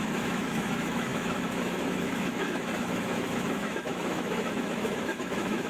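Railway motor trolley running along the track: a loud, steady engine and running noise.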